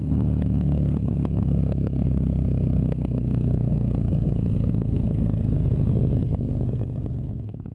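2006 KTM 990 Super Duke's V-twin engine with an Akrapovic exhaust, running at fairly steady revs while riding. The sound fades out near the end.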